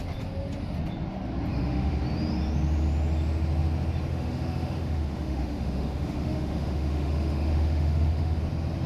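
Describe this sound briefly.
Scania L94UB Wright Solar bus's diesel engine pulling hard under heavy throttle, heard from inside the passenger saloon.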